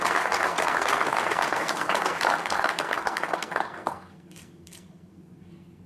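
Audience applauding, dense clapping that dies away about four seconds in, leaving a few isolated clicks.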